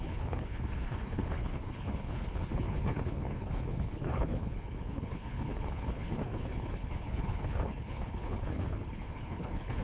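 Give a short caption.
A vehicle moving at speed, its steady rumble mixed with heavy wind buffeting the microphone.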